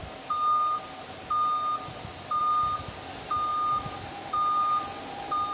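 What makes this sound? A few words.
forklift alarm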